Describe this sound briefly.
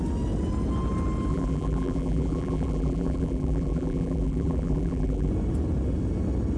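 Airliner jet engines spooling up to takeoff thrust, heard from inside the passenger cabin.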